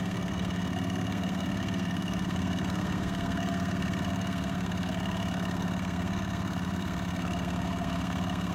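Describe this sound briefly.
Two-wheel hand tractor's engine running steadily as the tractor churns through a flooded rice paddy on steel mud wheels.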